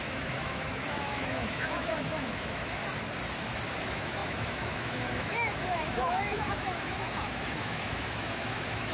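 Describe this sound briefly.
Steady rushing of a tall waterfall pouring into a rocky cascade.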